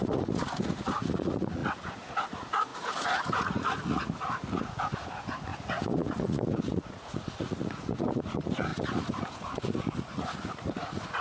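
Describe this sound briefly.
Dogs panting rapidly and hard while running and chasing each other in play, a quick regular breathing rhythm that keeps up throughout.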